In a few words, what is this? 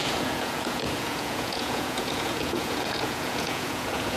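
spline roller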